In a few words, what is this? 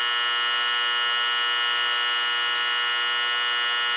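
electric hum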